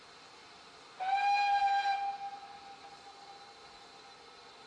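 GWR steam tank locomotive's whistle: one blast on a single steady note, starting about a second in, loud for about a second and then fading away.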